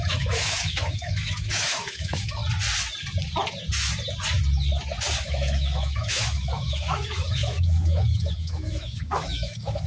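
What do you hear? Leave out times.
Chickens clucking.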